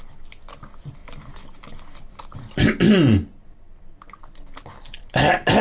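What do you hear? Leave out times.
Pug licking and smacking at the side of its fabric dog bed: a run of small wet clicks and smacks.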